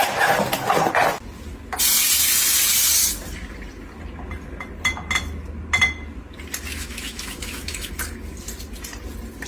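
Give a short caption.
Plastic mailer bags and cardboard boxes being opened and handled: dense crinkling and rustling with many sharp crackles.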